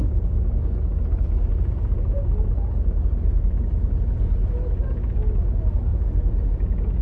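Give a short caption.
Steady deep rumble of wind buffeting the microphone on the deck of a moving cruise ship, with the low hum of the ship's engine under it.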